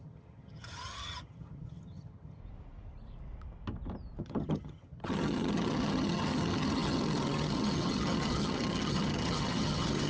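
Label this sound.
cordless drill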